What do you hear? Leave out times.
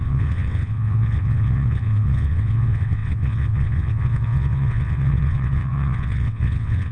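Yamaha FJR motorcycle's inline-four engine running steadily at riding speed, with rushing noise and a constant clicking rattle from a GoPro loosely mounted on the front fairing.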